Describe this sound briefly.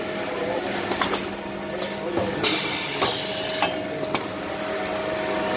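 Automatic maxi-roll paper band-saw cutting machine running: a steady hum with scattered clicks and knocks.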